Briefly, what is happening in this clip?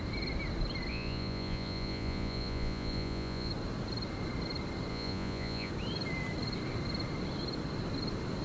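Forest ambience: crickets trilling steadily in a fast-pulsing high tone over a constant background hiss.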